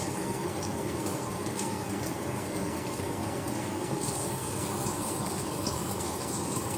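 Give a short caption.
Pork patties frying in oil: a steady sizzle with scattered small pops and crackles.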